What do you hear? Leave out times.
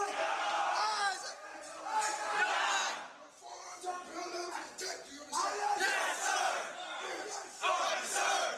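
Many men shouting at once in a large room: recruits yelling responses in chorus while drill instructors bark commands over them. The shouting comes in bursts with brief breaks.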